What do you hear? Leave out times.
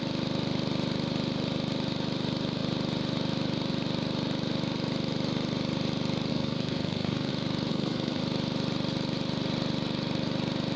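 1967 Wheel Horse Lawn Ranger's 6 HP Tecumseh single-cylinder engine running steadily under load, driving the STR-324 snowthrower as it throws snow.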